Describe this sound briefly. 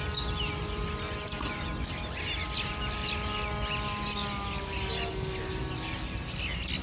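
Small birds chirping over a steady low outdoor rumble.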